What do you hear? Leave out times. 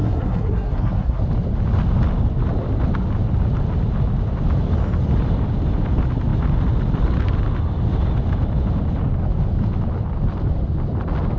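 Wind buffeting the microphone over the steady rumble of a moving vehicle, a loud, even low rumble with no breaks.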